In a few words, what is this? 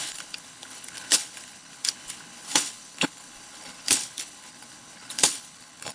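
wood chopping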